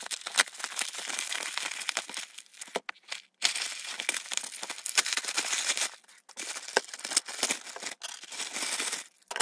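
A plastic mailer package and the wrapping inside it being torn open and crinkled by hand. It is a dense run of crackling and rustling, with a couple of brief pauses.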